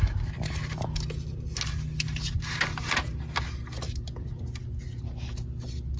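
Newspaper masking crinkling and rustling as a hand presses it down around a brake caliper, with a few sharp crackles in the first half, over a steady low background hum.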